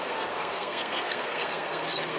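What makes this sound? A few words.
boat engine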